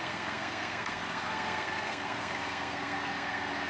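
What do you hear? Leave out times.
Old mini crawler excavator's diesel engine running steadily while it digs soil.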